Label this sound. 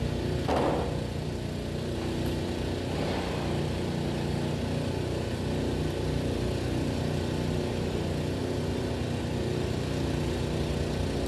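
gunshot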